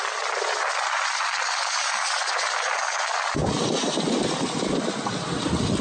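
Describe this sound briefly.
Wind and road noise of a moving car: a steady rushing hiss.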